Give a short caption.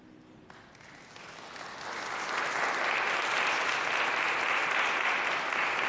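Church congregation applauding.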